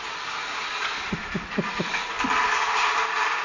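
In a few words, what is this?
toy car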